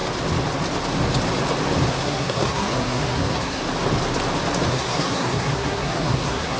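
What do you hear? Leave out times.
Torrential rain drumming on a car's roof and windshield, heard from inside the car, with the windshield wipers sweeping.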